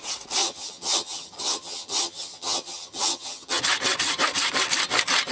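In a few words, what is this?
hand saw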